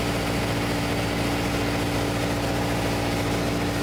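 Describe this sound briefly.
Piper PA-28-181 Archer's four-cylinder Lycoming engine and propeller droning steadily, heard inside the cockpit.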